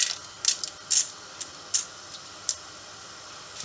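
Whole spices (cumin seeds, black cardamom, cinnamon stick, bay leaf) spluttering in hot oil, tempering for a curry. A run of short hissing spits about every half second, easing to a quieter sizzle.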